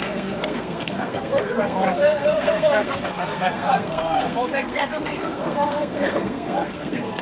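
Crowd babble: many voices of mountain bikers and spectators talking and calling over one another as a large pack of riders rolls off at a mass start, with scattered sharp clicks.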